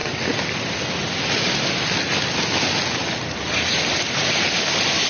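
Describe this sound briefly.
Shallow muddy stream water sloshing and splashing as someone wades in it and packs a log and palm fronds into a makeshift dam.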